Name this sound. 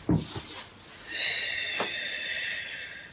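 breathing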